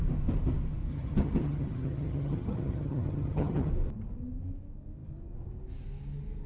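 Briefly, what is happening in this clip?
One-car electric train running on the rails, heard from inside: a loud rumble with a few knocks of the wheels over rail joints.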